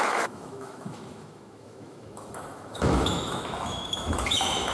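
Sports hall during a table tennis match: a burst of loud noise stops about half a second in, and after a quiet spell a thud about three seconds in is followed by several short, high-pitched pings and squeaks.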